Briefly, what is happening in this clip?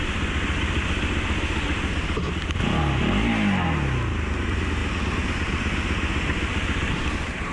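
Motorcycle engine running as the bike rides over a rocky dirt trail.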